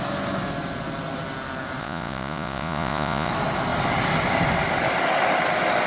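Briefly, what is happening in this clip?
Fire engine approaching and driving slowly past, its siren winding down with a slowly falling pitch.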